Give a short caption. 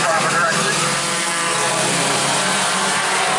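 A pack of small compact race cars racing on an oval, their engines running at speed in one continuous drone.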